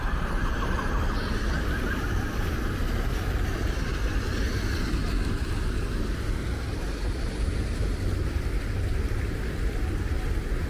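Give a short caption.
Steady splashing of a fountain's water jets into a pool, over a constant low rumble.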